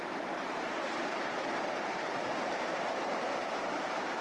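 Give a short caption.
Small waves breaking and washing up a sand-and-pebble beach, a steady surf hiss.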